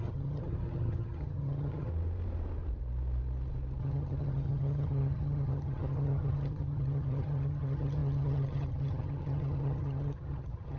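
Car engine heard from inside the cabin, rising in pitch in steps as the car pulls away, then running steadily at a constant speed over a low road rumble, with tyre noise on the wet road.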